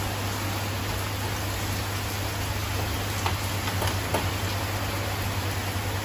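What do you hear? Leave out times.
Steady hiss of rain with a low steady hum under it, and a few light metal clicks from tools and wheel weights being handled in a wheel balancer's tray.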